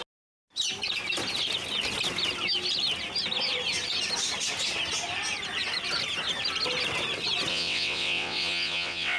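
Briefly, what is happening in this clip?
A flock of young Silkie chickens peeping constantly in quick, high-pitched cheeps.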